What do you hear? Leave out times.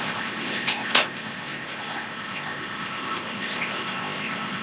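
Wooden chopsticks stirring wet tempura batter in a stainless steel bowl.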